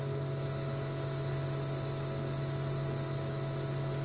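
Hydraulic unit of a COMAC section-bending roll machine running with a steady drone as the rolls turn the tube through a bend.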